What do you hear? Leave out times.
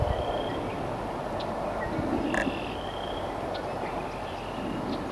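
Marsh ambience.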